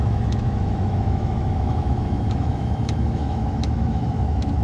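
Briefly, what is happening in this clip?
Cummins ISX 11.9-litre six-cylinder diesel of a 2014 MCI D4500CT motor coach running steadily.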